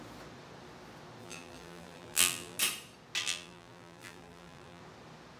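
A steel horseshoe being worked on an anvil while it is shaped to fit the horse's foot: three sharp metallic clangs with a ringing tail, about half a second apart, starting a little past halfway. A lighter ringing tap comes before them and a faint tap after.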